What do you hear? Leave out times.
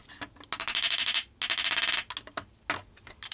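Bench drill press running with a steady hum, stopping briefly and starting again, its bit boring into a melamine-faced chipboard drawer front in several louder stretches. A few knocks of the board being handled come before it; after a short silent gap, loud irregular scraping and knocking follow.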